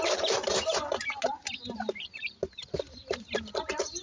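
Black francolin chicks and hen pecking and scratching at food on dry soil: many sharp pecking taps, with a burst of scratching in the first second, soft chick peeps and low clucking from the hen.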